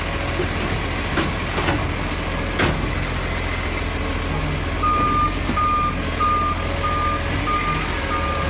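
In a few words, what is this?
garbage truck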